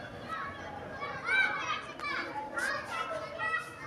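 Distant children calling out and chattering in short, high-pitched bursts: children playing during a school break.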